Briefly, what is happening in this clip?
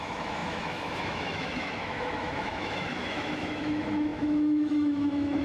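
Passenger coaches behind a ČD class 371 electric locomotive rolling past at speed, wheels running over the rails.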